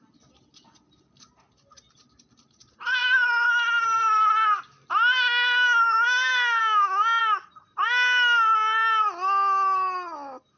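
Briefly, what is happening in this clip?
Female domestic cat in heat caterwauling while a tom mates her: a string of five or six loud, long, wavering yowls that rise and fall in pitch.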